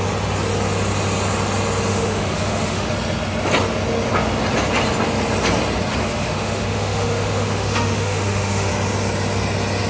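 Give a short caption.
Hitachi Zaxis 210LC-5G long-reach excavator's diesel engine running steadily under work, with a few short knocks scattered through.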